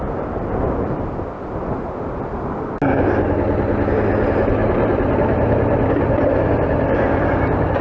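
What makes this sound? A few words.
motorcycle engine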